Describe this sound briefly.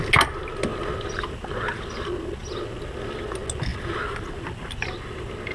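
Pliers clicking and scraping on a spring hose clamp as it is squeezed open to fit the coolant reservoir's bottom hose.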